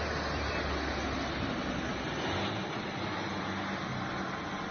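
A heavy flatbed truck loaded with an excavator driving along a road, its engine a steady low drone under tyre and road noise. The sound cuts in abruptly just after the start.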